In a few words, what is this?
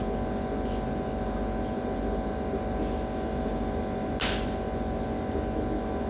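hum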